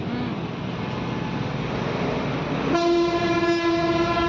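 Road traffic noise. About three seconds in, a vehicle horn starts honking: one long, steady, loud note held to the end, with a brief break near the end.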